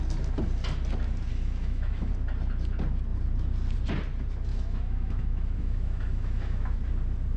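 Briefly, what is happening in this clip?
Red ratchet lashing straps and their metal hooks being handled, giving a few scattered clicks and knocks over a steady low hum.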